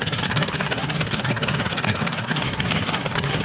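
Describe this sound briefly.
B-25 Mitchell's Wright R-2600 radial engine running steadily on the ground just after start-up, a loud, even, rapid pulsing engine note.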